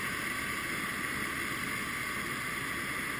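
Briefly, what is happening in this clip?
Helicopter in flight heard from inside the cockpit: a steady, unbroken drone of engine and rotor noise.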